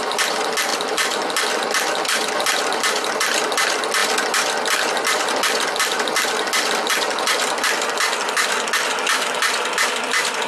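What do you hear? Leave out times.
Model Stirling engine belt-driving a Wilesco toy drop hammer.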